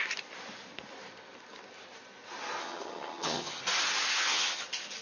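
A metal loaf tin being pulled out of a hot oven on its rack with oven mitts: a short click near the start, then a loud rustling, scraping noise over the last two seconds as the tin and its baking paper slide out.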